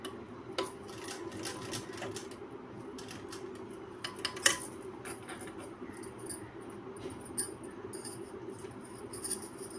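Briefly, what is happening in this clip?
Electric sewing machine running steadily as it stitches gathered fabric, with glass and metal bangles on the sewing hand clinking in irregular sharp jingles.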